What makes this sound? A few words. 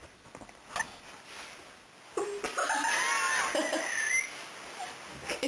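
laughter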